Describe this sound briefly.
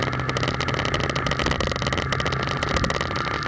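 Engine and road noise from a moving vehicle cruising steadily, heard from a camera mounted on it, with a steady whine running through it.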